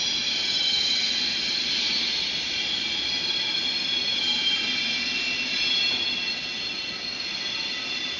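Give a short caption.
Frecciabianca passenger train rolling slowly into a station, its wheels squealing in several high, wavering tones over a low rumble as it slows for arrival.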